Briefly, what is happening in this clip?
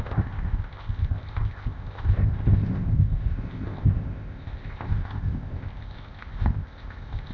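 Wind rumbling on the microphone aboard a dragon boat under way, with irregular splashes of water and paddles.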